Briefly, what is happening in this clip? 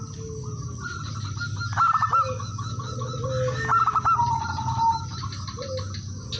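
Male zebra dove cooing.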